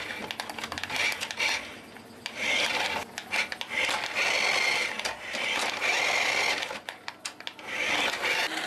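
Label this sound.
RC car motor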